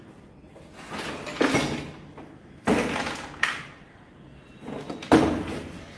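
Handling noise from unpacking a power drill kit: a run of sharp knocks and clacks with rustling between them, the loudest a little before five and a half seconds in.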